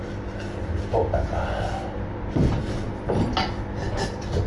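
Hammer knocking: one sharp loud blow about two and a half seconds in, then a few lighter knocks, tapping wedges in under an angle-steel beam set on a brick wall.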